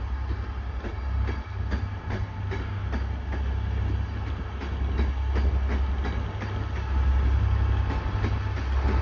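Transport for Wales passenger train running past on the adjacent line, its wheels clicking over the rail joints about twice a second over a deep rumble, getting louder toward the end.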